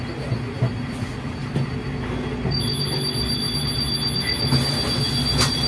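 City bus running, with low engine and road noise heard from inside the bus. A steady high-pitched whine switches on about halfway through, and a single click comes near the end.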